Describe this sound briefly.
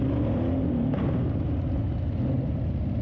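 Motorcycle engines running in a slow group ride: the ridden Harley-Davidson V-twin rumbles close to the microphone, with other bikes around it. The engine note rises and falls again and again as the bike speeds up and eases off.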